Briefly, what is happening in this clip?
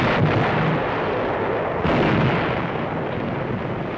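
Newsreel battle soundtrack: continuous artillery fire and shell explosions with gunfire, a dense, unbroken rumble.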